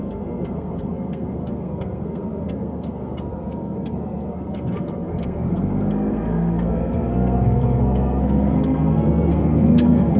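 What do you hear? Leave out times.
Car engine idling while stopped, heard from inside the cabin.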